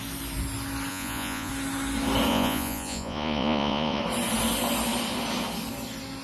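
Small brushed DC motor spinning a green plastic propeller, giving a steady whirring hum with an airy hiss that swells in the middle; the sound drops away shortly before the end.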